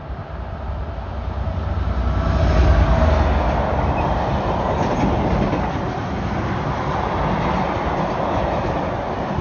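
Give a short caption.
Freight train of car-carrier wagons running through the station.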